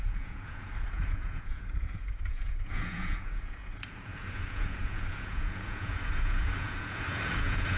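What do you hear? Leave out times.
A downhill mountain bike ridden fast: wind buffets the helmet-camera microphone, the tyres rumble and hiss over dirt and loose gravel, and the bike gives a few sharp clicks and rattles.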